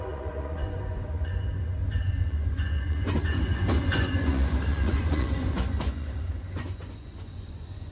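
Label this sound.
train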